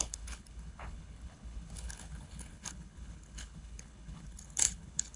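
Black adhesive tape being peeled by hand off the battery wiring inside a portable monitor: scattered small crackles and ticks, with a sharper click about four and a half seconds in.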